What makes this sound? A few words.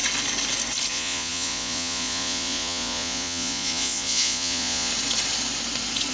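quenching hiss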